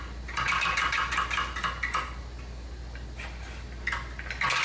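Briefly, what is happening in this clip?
Homemade prize wheel spinning, its plastic flapper cut from a soda bottle clicking against the pegs around the rim.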